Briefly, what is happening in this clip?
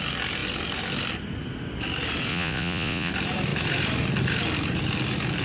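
Motorised coconut grater running, its spinning toothed drum shredding the flesh of a coconut half pressed against it: a steady motor hum under a loud rasping scrape.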